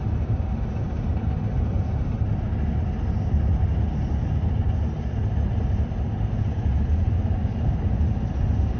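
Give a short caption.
Steady low rumble of road and wind noise from a car pacing the CP 2816 Royal Hudson steam locomotive at speed, with the train's running noise mixed in.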